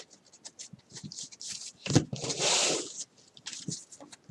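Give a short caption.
Baseball trading cards being handled: cards flicked and slid against one another and stacks set down on a tabletop, making a run of light clicks and taps.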